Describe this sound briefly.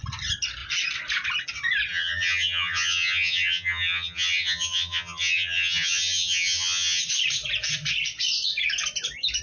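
A group of budgerigars chattering: a dense, continuous run of fast high-pitched chirps, warbles and squawks, broken by a few short pauses.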